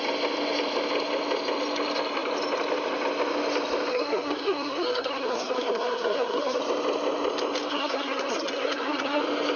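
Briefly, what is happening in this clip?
Electric drive motor and gearbox of a radio-controlled model running steadily, a constant whine with a fast mechanical flutter, broken by a couple of low thuds.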